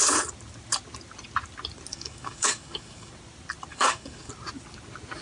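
A brief slurp of spicy noodles at the start, then chewing with a few sharp mouth clicks.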